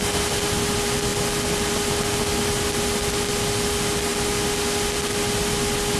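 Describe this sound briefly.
Steady low hiss with a faint steady hum on an aircraft headset intercom and radio feed between transmissions, opening with a short click.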